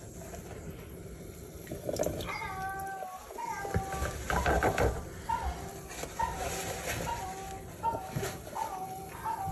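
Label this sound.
voice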